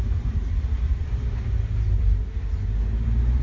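A car driving along a rough road, heard from inside the cabin: a steady low rumble of engine and road noise.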